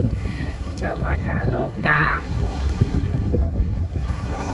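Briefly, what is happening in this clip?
Wind buffeting the phone's microphone, a steady low rumble throughout.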